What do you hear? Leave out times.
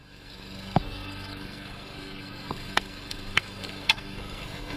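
Lawn mower engine running steadily under load, with scattered sharp clicks and knocks.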